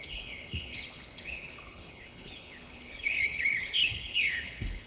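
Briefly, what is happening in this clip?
Small birds chirping and calling, often in quick runs of several short notes, on and off throughout, with faint low thumps underneath.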